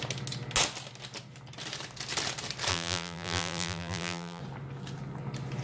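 Plastic instant-ramen packet crinkling as it is handled and opened, in many short, irregular crackles over a steady low hum.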